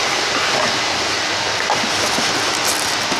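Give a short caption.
Scattered light knocks, clicks and rustles from hands pressing a driver figure into the seat of an RC go-kart.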